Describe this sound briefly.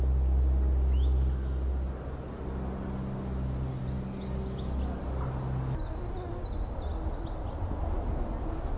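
Outdoor dawn ambience.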